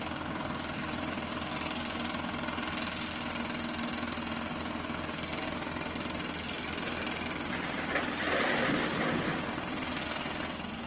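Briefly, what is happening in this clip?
Diesel engines of crawler excavators, a Hyundai Robex 210LC among them, running steadily as they dig and load rock.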